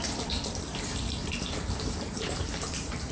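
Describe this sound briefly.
Water trickling from a plastic bottle through its perforated cap onto the potting soil of a freshly repotted sancang bonsai.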